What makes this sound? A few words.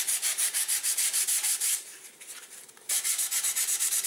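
hand sanding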